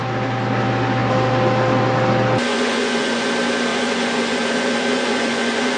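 Steady workshop machine hum with a constant low tone. About two and a half seconds in, the hum switches to a slightly higher tone, then switches back near the end.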